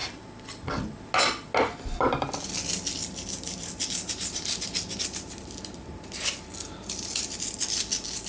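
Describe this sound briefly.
Kitchen knife cutting pork fillet on a wooden chopping board: scattered sharp knocks of the blade meeting the board, some in quick groups.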